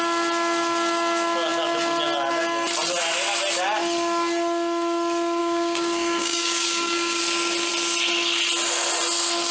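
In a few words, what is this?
vacuum cleaner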